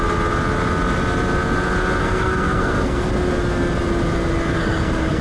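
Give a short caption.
Yamaha R15 V3's single-cylinder engine running under way at road speed.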